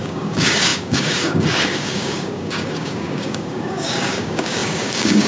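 A sticky adhesive silk-screen transfer rubbed against a microfiber towel and pulled off again, giving several soft rubbing and rasping swishes. This is 'fuzzing' a brand-new transfer to take off some of its tack.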